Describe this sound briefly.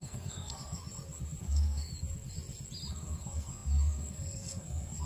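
Insects chirring.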